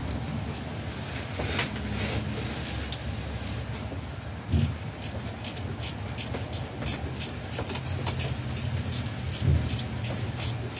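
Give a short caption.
Hand tools clicking and clinking on metal parts.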